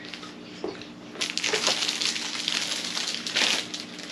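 Irregular rustling and light clicks of hands handling packaging and audio gear, busiest from about one and a half seconds in.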